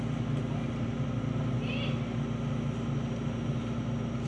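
Diesel engine of a small hydraulic excavator running steadily while it digs the ditch, a constant low drone. A brief high chirp sounds about two seconds in.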